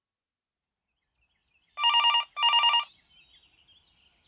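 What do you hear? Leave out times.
Smartphone playing an old-style telephone-bell ringtone, trilled rings in pairs.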